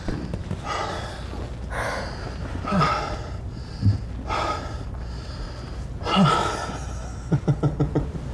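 A person breathing hard in loud gasps about once a second, with a few short voiced sounds and a quick run of short panting gasps near the end.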